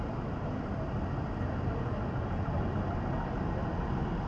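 City street traffic noise: a steady rumble of cars and taxis passing on a busy avenue.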